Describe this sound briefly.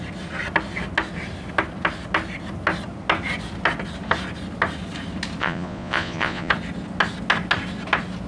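Chalk writing on a chalkboard.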